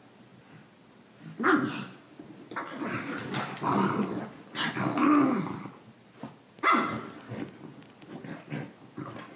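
Pugs growling and barking in play. After a quiet start comes a string of growls, then one sharp bark, the loudest sound, a little past halfway, followed by softer grumbles.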